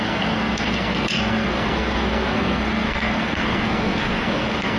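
A few light, sharp metal clicks and clinks as a long socket extension is handled inside a motorcycle fork tube, over a steady background hiss and low hum.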